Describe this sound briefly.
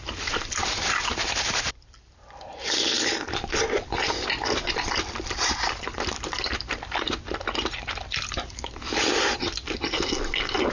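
Close-miked eating: a person chewing and biting food, with irregular crunchy, wet mouth sounds and a few louder bites.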